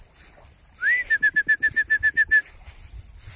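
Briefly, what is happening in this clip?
A bird calling.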